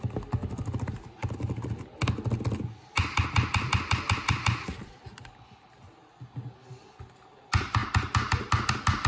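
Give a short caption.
Keys of a lubed Razer Huntsman Mini optical keyboard being pressed rapidly, giving fast clattering trains of keystrokes in several bursts with short pauses between.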